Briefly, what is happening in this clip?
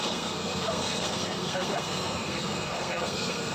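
Steady low engine drone of vehicles running at the scene, with scattered voices of onlookers talking over it.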